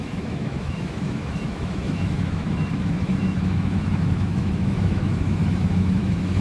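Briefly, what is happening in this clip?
Kubota tracked rice combine harvester's diesel engine running steadily at working speed while it cuts rice, a low even hum that fades gradually as the machine moves off across the field.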